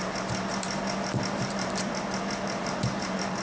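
A few faint, sharp clicks and taps from a glass nail polish bottle and its brush cap being handled, over a steady low hum.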